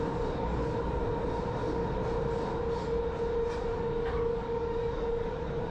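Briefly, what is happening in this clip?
Subway train running at speed, heard from inside the carriage as a steady loud rumble of wheels and running gear.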